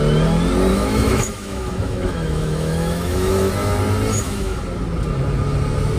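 Turbocharged Nissan 1400 bakkie's stock four-cylinder engine heard from inside the cab, revving up hard under acceleration. The revs drop sharply about one and a half seconds in, then climb again as it pulls.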